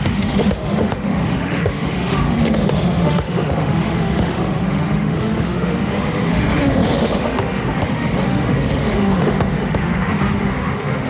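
A pack of race cars, sports prototypes and GT cars, driving through a corner, engines running loud and shifting in pitch as they pass, with many sharp exhaust pops and crackles throughout.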